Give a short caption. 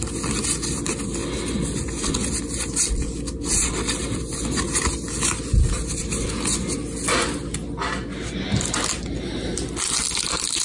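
Trading cards being flipped through by hand, with quiet sliding and light taps of card stock.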